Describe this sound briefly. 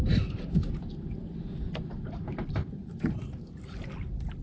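Small outrigger fishing boat at sea: a low rumble of wind and water with scattered knocks as a freshly landed fish is handled on the deck.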